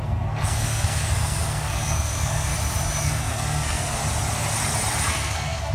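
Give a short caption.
Mirage volcano show: a loud, deep, steady rumble.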